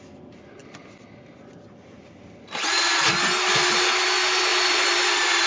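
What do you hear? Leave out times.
Cordless drill spinning a wire wheel brush against rusty exhaust Y-pipe flange nuts: a steady hiss over a motor whine.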